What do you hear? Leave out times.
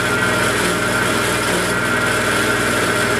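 Face mill on a Sieg benchtop milling machine cutting down the side of a mild steel bar: a steady motor whine with cutting noise.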